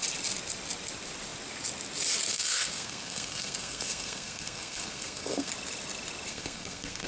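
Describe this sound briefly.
Scattered small clicks and rustles of fingers handling a miniature plastic gun barrel close to the microphone.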